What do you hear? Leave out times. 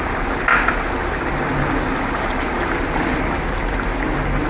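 Thick curry simmering in a non-stick frying pan while a wooden spatula stirs it, a steady wet bubbling and scraping.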